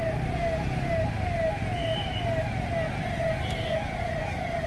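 Siren of a police vehicle sounding in a fast repeating cycle, each cycle falling in pitch, about two cycles a second, over a low rumble of traffic.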